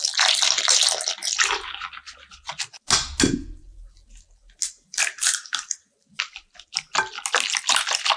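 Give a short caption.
Kitchen sounds of a cream filling being prepared by hand: utensils and ingredients handled in a bowl.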